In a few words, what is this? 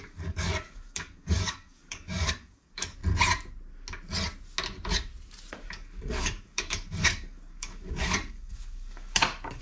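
scraping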